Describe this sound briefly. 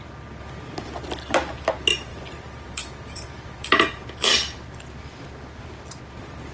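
Fork and knife clinking and scraping against a plate while cutting fried chicken.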